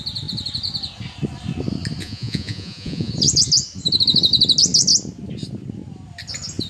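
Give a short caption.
Caged cucak kinoi leafbird singing shrilly.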